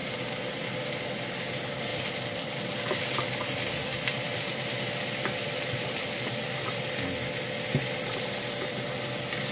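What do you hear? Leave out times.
Sliced onions and carrots sizzling in a frying pan while a spatula stirs and scrapes them, with a few sharp clacks of the spatula against the pan.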